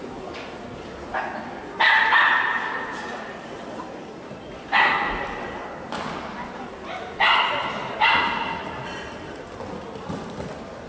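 A dog barking about five times, in three clusters a few seconds apart, each bark trailing off with some echo.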